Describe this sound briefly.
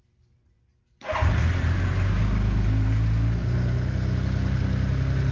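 Honda CBX air-cooled inline-six engine started from cold through its six-pipe exhaust.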